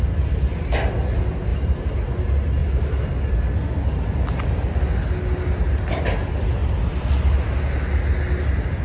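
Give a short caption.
Covered hopper cars of a potash freight train rolling over an elevated rail bridge: a steady low rumble of wheels on rail, broken by a few sharp clanks spread through the passage.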